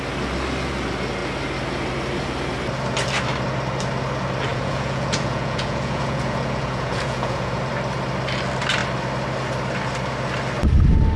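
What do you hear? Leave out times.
Pickup truck engine idling steadily.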